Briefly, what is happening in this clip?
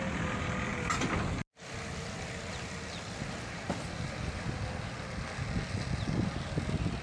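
Vintage electric rack locomotive (Wengernalpbahn no. 53, built 1909) moving off and running along the cog track: a low, steady running noise with faint steady tones above it, and irregular low knocks as it draws away.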